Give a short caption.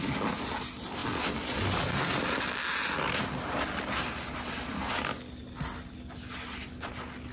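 Sponge soaked with soapy detergent squelching as it is squeezed by hand.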